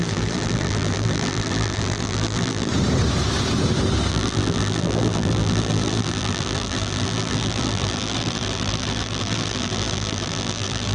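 Tractor-powered paddy thresher running steadily: the Swaraj 735 FE tractor's three-cylinder diesel engine drives the thresher's drum as paddy is fed through, giving a continuous, even engine-and-machine drone.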